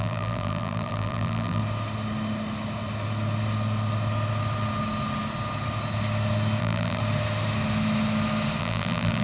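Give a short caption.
New Holland tractor's diesel engine running steadily under load as it pulls a Lely round baler through grass swaths, a continuous low drone.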